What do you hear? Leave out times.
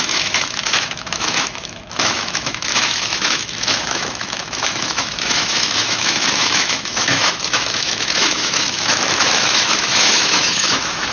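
Clear plastic bags full of Lego pieces being picked up, shuffled and set down: continuous crinkling of the bags, with many small clicks and taps from the pieces and the bags.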